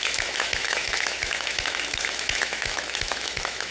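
Applause from a room full of people, with sharp single claps close to the microphone standing out a few times a second.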